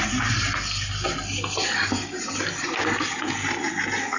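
A whiteboard eraser rubbing across a marker-written whiteboard, wiping it clean, with one sharp knock about three seconds in.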